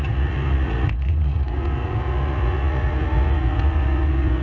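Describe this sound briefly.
Race car engine running hard on track.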